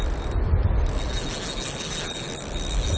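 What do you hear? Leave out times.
Spinning reel being cranked to retrieve a lure.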